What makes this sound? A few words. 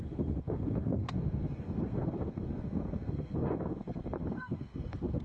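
wind noise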